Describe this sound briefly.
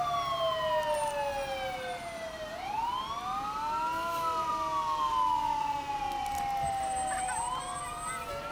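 Several fire engine sirens sounding at once, their wails overlapping as each rises and falls in pitch, with short bursts of rapid yelp. Truck engines run underneath.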